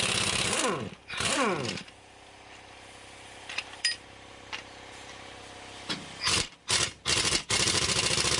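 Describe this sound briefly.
Impact wrench breaking loose the head bolts on a Caterpillar 3406B cylinder head.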